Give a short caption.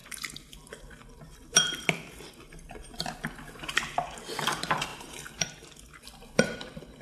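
Chopsticks and spoons clicking and scraping against ceramic bowls and plates in an irregular scatter, with wet chewing and slurping, as several people eat.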